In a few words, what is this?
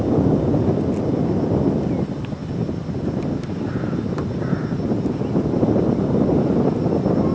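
engine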